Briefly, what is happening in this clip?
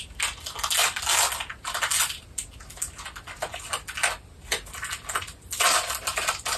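Packaging being handled and opened in the hands, rustling in irregular spurts.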